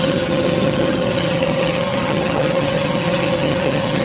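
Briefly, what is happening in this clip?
Shop vac running steadily with a constant whine, its brush nozzle vacuuming packed dust out of a soda machine's condenser coil.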